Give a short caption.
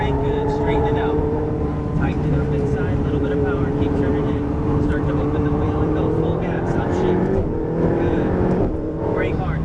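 Ferrari sports car engine heard from inside the cabin while lapping a race track, its note falling and rising again several times as the car slows for corners and accelerates out.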